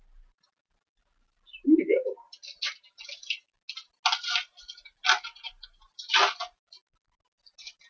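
A foil trading-card pack wrapper crinkling in a run of short rustling bursts as it is torn open and handled, starting about two seconds in.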